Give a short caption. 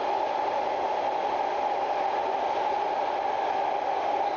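Cabin noise of an SMRT C151 metro train car running on the line: a steady loud rush and rumble with a whine that sinks slowly and slightly in pitch.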